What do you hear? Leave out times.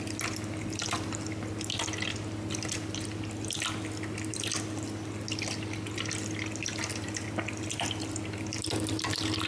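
Cat lapping water from the stream of an electric pet water fountain: quick wet clicks of the tongue over the fountain's steady pump hum and running water.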